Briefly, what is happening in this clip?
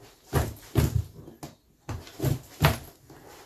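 Carpet knee kicker being struck with the knee again and again.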